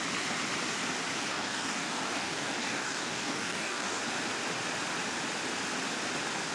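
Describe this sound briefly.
Shallow forest stream rushing and splashing over rock slabs in small cascades.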